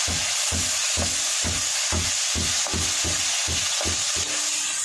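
Tomatoes, onion and garlic sizzling in oil in a metal wok while a metal spatula stirs them, scraping and knocking against the pan in quick regular strokes, about three a second, that stop near the end.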